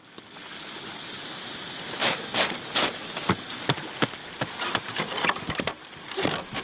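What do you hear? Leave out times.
Clicks and knocks of sea kayak gear being handled, with a rubber hatch cover pressed down onto a deck hatch, over a steady wash of surf.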